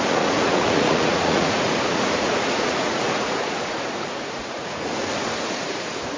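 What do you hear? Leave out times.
Ocean surf washing in.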